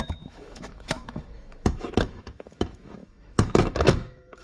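Stainless steel QuickLok launching-wheel bracket clacking and clunking against its transom mount as it is handled and slotted into place. The sound is a string of sharp metal knocks and clicks, loudest in a quick cluster a little past halfway.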